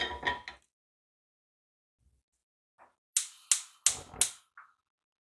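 Nonstick wok set down on a gas hob's grate, then a gas burner's spark igniter clicking four times in quick succession and the burner lighting with a faint steady hiss near the end.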